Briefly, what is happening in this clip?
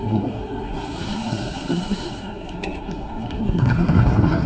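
Scuba regulator heard underwater: about four gurgling bursts of exhaled bubbles over a low rumble of water against the camera housing.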